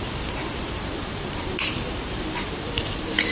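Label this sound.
scissors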